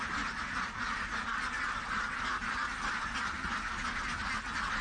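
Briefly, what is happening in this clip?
A large flock of domestic ducks quacking continuously, with many calls overlapping.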